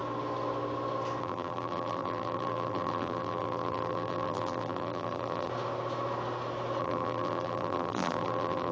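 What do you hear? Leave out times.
A kitchen appliance hums steadily, broken by two sharp knocks.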